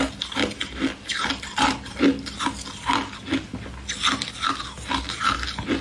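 Ice being chewed close to the microphone: a run of crisp crunches, about three a second, uneven in spacing.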